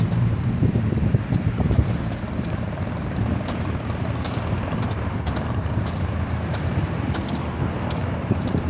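Road traffic: cars driving past, a steady engine and tyre rumble with scattered light knocks.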